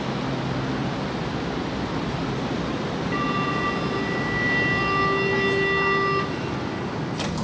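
Metro train running through a station with a steady rushing noise. About three and a half seconds in, a horn sounds as a flat, steady tone for about three seconds, then stops suddenly.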